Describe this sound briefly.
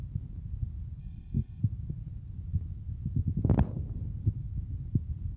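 Wind and handling noise on a handheld phone's microphone.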